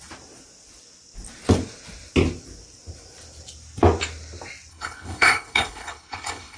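A bottle and a small cup handled and set down on a granite countertop: a few sharp clacks and knocks, the loudest about four and five and a half seconds in, with light rattling and handling noises between.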